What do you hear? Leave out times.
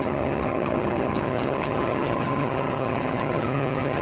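Motorized toy wheel loader's small electric motor and plastic gears whirring steadily.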